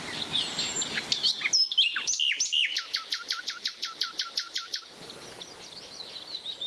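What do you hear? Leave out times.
Several songbirds singing and calling in the trees, a busy mix of high chirps and whistles broken by rapid trills.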